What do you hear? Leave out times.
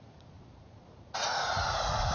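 Compressed air hissing at a truck tire's valve through an air-compressor hose chuck.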